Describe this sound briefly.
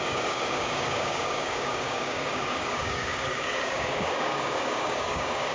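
Hand-held hair dryer switched on and running steadily, a constant rush of air with a faint whine, blowing heat onto an iPad's glass screen to soften the adhesive beneath it.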